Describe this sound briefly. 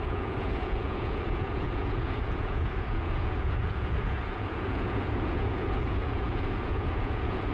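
Steady wind noise rushing over the microphone of a handlebar-mounted camera on a road bike riding at speed, with a heavy low rumble.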